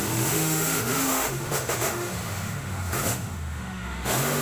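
Big-engined mega trucks revving hard on a dirt track. The engine note climbs and drops in pitch several times.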